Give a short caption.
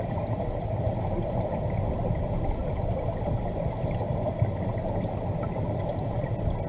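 Steady, muffled rush of circulating pond water heard through a camera held underwater in a koi pond, the water kept moving by the filter-fed jets, with a few light knocks now and then.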